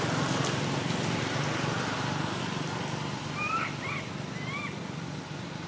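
Baby macaque giving three short, high, thin cries about halfway through, each a quick upward or hooked squeak, over faint steady forest background.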